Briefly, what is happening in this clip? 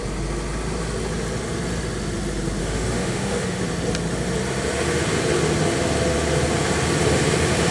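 Diesel engine of a Mitsubishi light dump truck running as the truck crawls through deep mud, growing steadily louder as it comes closer.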